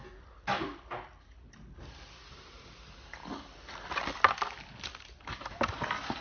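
Wax-paper food liner crinkling and a molded-fibre takeout container being handled and moved on the table, a dense run of crackles and clicks from about three and a half seconds in, with one short louder sound about half a second in.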